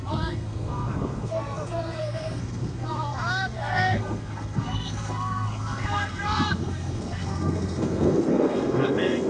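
Players and spectators shouting and calling across a soccer field during play: many short, distant calls throughout. A steady low hum runs beneath them and stops about seven and a half seconds in, after which a rushing noise takes over near the end.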